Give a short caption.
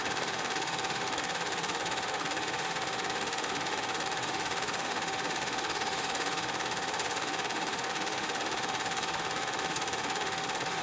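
8mm cine projector running: a steady mechanical whirr and clatter with one constant tone, unchanged throughout.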